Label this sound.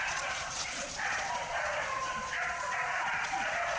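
dog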